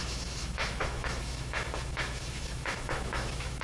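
Writing on a lecture board: short, sharp strokes and taps at an irregular two or three a second, over a faint steady low hum.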